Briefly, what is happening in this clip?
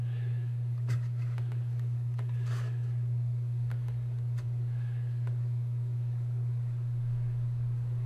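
A steady low hum runs throughout, with a few faint, widely spaced clicks of a computer mouse.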